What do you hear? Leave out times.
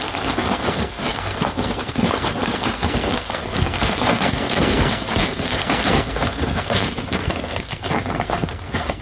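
Plastic mailer bag and clear plastic packaging crinkling and rustling as it is handled and unwrapped.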